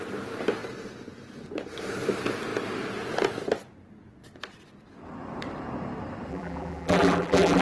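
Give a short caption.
Funke Corolla-Blue Z-1 56-shot fan-shaped firework battery firing: a rapid, dense string of launch reports and bursts with crackle.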